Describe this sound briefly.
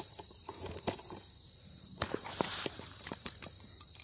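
Insects calling in a steady, unbroken high buzz, with scattered clicks, knocks and footsteps from the camera being carried and set down.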